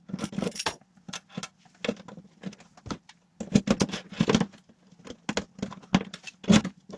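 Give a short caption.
Hand pop-rivet gun being squeezed to set rivets in a thin aluminium box. An irregular string of sharp metal clicks and clacks, with the sheet aluminium rattling.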